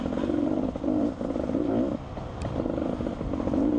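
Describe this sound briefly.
Beta RR 300 two-stroke enduro motorcycle engine being ridden hard, its pitch rising and falling as the throttle opens and closes, heard close up from the rider's helmet.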